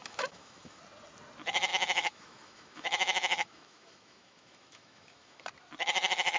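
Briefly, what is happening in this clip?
Domestic goats bleating.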